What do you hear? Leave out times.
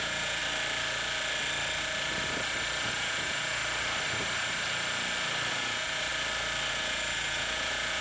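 Radio-controlled model helicopter in flight, its motor and rotors heard up close as a loud, steady whine at an even pitch.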